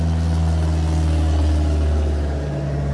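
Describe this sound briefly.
Low engine drone of a passing motor craft.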